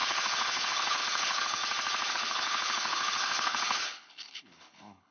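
LCT VZK-MSU airsoft electric gun (AEG) firing one full-auto burst of about four seconds, a rapid, even rattle that stops abruptly. A few faint knocks follow.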